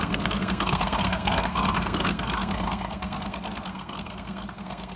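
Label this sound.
boat engine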